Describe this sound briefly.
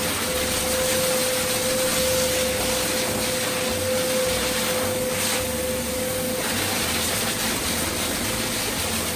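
Pet grooming blower dryer running steadily, a loud rush of air with a steady whine, blasting water out of a wet husky's coat.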